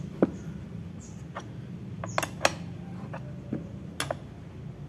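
A spanner clicking and tapping against the metal clamp and bolt under a bicycle saddle as the saddle is being taken off: about six sharp metallic clicks, spaced irregularly.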